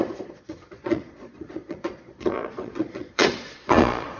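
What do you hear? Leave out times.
Irregular clicks, scrapes and small knocks of a screwdriver on metal as the hose clamps on a fuel filler inlet hose are worked loose.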